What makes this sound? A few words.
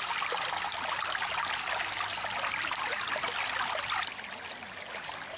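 stream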